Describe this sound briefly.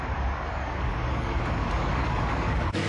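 Steady low background rumble of outdoor ambience with no clear single event.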